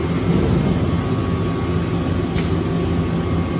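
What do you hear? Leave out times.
Steady industrial machine drone: a constant low hum over a rushing noise, with a few faint knocks.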